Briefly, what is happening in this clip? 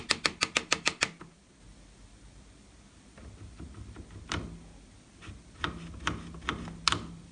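Sharp metal clicks and knocks from a rusty Astra 4000 Falcon pistol being worked apart in a vise, with steel tools and parts striking each other.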